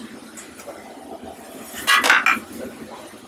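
A brief clatter of hard objects clinking together, several quick strokes about one and a half seconds in, over a quiet background.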